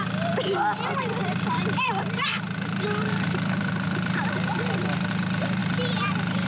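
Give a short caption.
Utility ATV engine running steadily.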